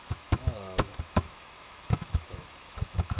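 Computer keyboard being typed on: irregular sharp key clicks, coming in quick clusters toward the end.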